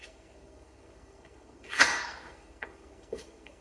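A single sharp knock or slap about halfway through, trailing off briefly in a hard-floored room, followed by two faint ticks.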